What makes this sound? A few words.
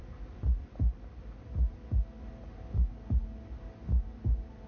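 heartbeat effect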